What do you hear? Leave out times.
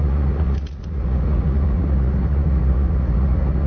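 Car driving heard from inside the cabin.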